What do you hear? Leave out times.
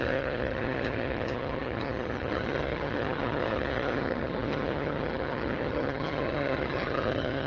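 Yamaha Factor 150 motorcycle's single-cylinder engine running steadily under way, with a continuous rush of wind and road noise.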